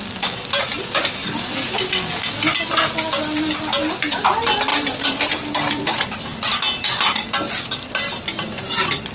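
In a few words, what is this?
griddle frying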